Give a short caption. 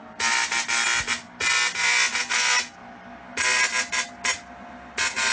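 Spark-gap transmitter keyed in Morse code, sending CQ: the spark gap fires a loud, harsh buzz for each dot and dash, in short and long bursts with brief gaps between.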